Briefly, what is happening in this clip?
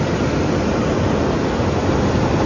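Steady rushing roar of a fast river, an even wash of water noise with no distinct splashes.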